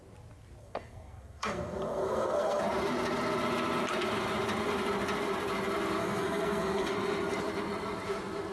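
Click of the JET bandsaw's switch about one and a half seconds in, then its motor spins up and settles into a steady running hum. The blade is freshly tracked and the saw is running fine.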